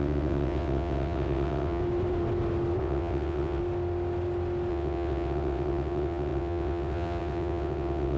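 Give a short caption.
Race jet boat's engine running at high revs.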